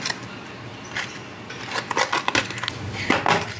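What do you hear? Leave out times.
Plastic food packaging being handled: a thin plastic bag crinkling and rustling as it is pulled off a plastic oden tray.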